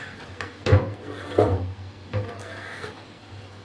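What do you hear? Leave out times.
Large kitchen knife cutting raw beef tripe on a wooden cutting board: a string of irregular short cuts and knocks of the blade on the wood.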